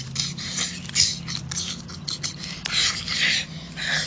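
Plastic toy dinosaur figures scraping and rubbing on rough asphalt in short, uneven rasps, over a steady low hum.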